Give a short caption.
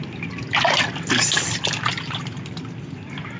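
Water sloshing and dripping as hands grope underwater for shellfish and lift a shell out.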